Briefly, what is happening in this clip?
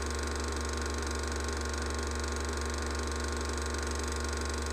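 A 16mm cine projector running steadily with a low whirring hum.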